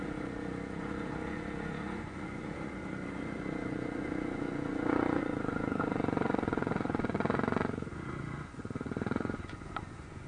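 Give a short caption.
Honda dual-sport motorcycle engine running under way on a dirt trail, its pitch rising and falling with the throttle, over wind and tyre noise.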